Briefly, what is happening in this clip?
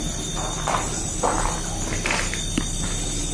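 Insects chirping in a steady high-pitched chorus.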